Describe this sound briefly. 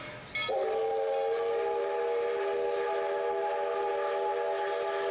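Narrow-gauge Baldwin steam locomotive sounding its chime whistle in several short blasts.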